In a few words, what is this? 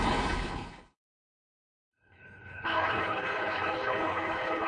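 train horn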